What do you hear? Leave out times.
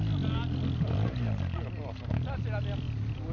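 BMW GS adventure motorcycle engine running at low revs, the note rising and falling with the throttle as it is ridden slowly off-road, with a few knocks.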